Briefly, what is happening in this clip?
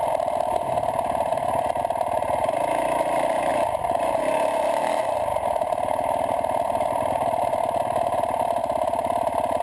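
Yamaha YZ450F single-cylinder four-stroke dirt bike engine running under way on a dirt track, its revs rising and falling with the throttle, over a steady rush of noise.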